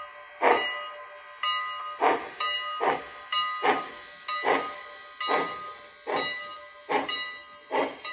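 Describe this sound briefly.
Steam exhaust chuffs from the onboard sound of an HO scale brass Lackawanna P-1 4-8-2 Mountain type locomotive model as it pulls away slowly.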